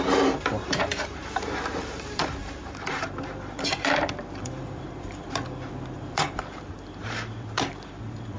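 A ring-pull tin can being worked open on a tabletop by hand. There is some rubbing and handling noise, then a few sharp metallic clicks, the two loudest in the second half.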